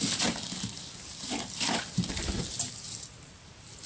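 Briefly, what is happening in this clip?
Turkey poults shifting and stepping about in straw bedding.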